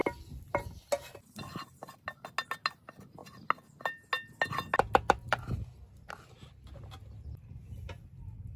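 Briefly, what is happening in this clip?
Chopped vegetables sizzling in a frying pan while a wooden spoon stirs them.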